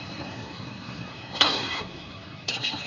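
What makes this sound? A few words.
wok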